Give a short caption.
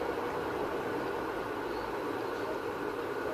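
Steady low room hiss with a faint constant hum, and a few faint small clicks.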